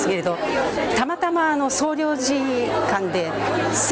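A woman speaking Japanese close to the microphone, with crowd chatter behind her.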